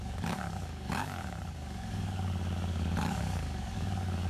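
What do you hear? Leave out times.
KTM 890 Duke R parallel-twin idling through its stock silencer with a decat pipe.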